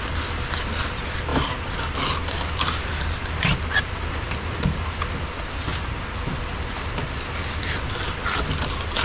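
A fillet knife slicing and scraping through redfish fillets and skin on a white plastic cleaning table, in short, scratchy strokes. There are two sharper knocks about three and a half and four and a half seconds in, over a steady low rumble.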